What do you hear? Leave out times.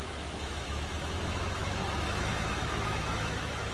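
Engines running steadily: a ski boat's twin outboard motors pushing out through the surf.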